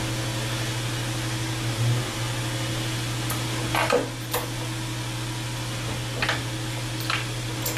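Scattered clicks and clinks of small metal tool bits being rummaged through in a box, over a steady hum.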